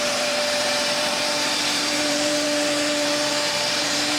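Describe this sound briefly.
Three-spindle CNC router carving a wooden door panel, running with its dust extraction: a steady rushing machine noise with a few held whining tones.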